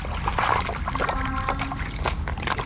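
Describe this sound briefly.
Snails and chopped peppers sizzling in a frying pan as a wooden spatula stirs them.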